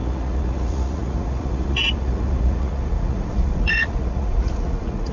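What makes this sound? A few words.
radar detector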